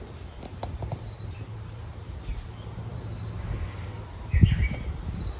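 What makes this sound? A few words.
animal call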